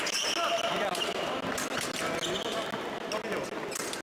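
Indistinct background voices in a sports hall, with scattered sharp clicks and short squeaks from fencers moving on the piste between touches.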